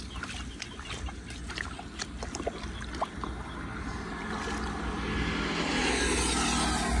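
Outdoor ambience beside a flooded road after rain: scattered short chirps and clicks over a low rumble, then a passing vehicle's tyres hissing on the wet road, swelling from about four and a half seconds in and loudest near the end.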